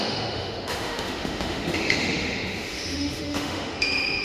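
Badminton rackets striking a shuttlecock back and forth in a rally: about four sharp hits roughly a second apart, two of them followed by a ringing ping.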